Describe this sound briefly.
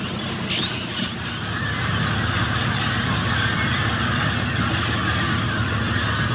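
A flock of parrots screeching and calling over one another in a dense, continuous din.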